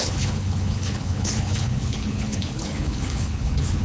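A few soft footsteps of slide sandals scuffing and tapping on a concrete driveway, heard as scattered light clicks over a faint steady low hum.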